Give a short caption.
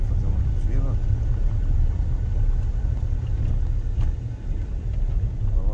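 Car driving on a gravel dirt road, its engine and tyre rumble heard from inside the cabin.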